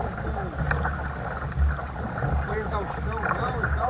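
Kayak paddling: water splashing, dripping and gurgling from the double-bladed paddle strokes and along the plastic hull, with a steady low rumble underneath.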